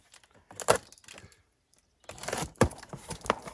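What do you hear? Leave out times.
Cardboard box being opened and unpacked by hand: irregular scraping and rustling of the cardboard flaps, with sharp knocks and clicks as plastic hose-reel parts are lifted out.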